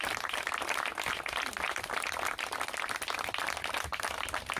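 A small crowd applauding, many hands clapping in a dense, steady patter.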